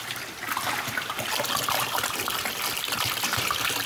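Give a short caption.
Water poured from a large plastic water-cooler bottle into a big metal cauldron already partly full of water, splashing.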